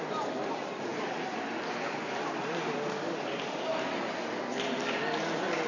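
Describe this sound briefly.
Busy table tennis hall.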